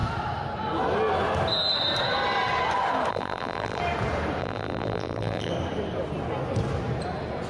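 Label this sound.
crowd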